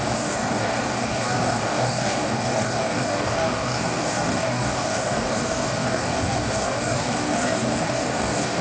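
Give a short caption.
Kerosene pressure stove (primus stove) burner burning with a steady, even rushing noise that does not change.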